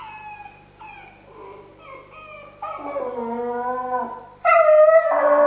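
West Highland white terrier whimpering in a few short falling whines, then howling: a long howl about two and a half seconds in and a louder, longer one near the end.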